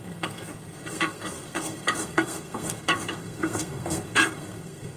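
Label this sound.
spatula stirring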